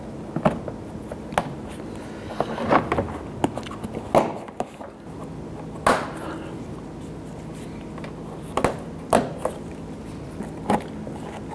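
Plastic push-pin retainers being pressed by hand into the bumper cover and splash shield, giving a series of sharp clicks and snaps at irregular intervals. The two loudest snaps come about four and five and a half seconds in.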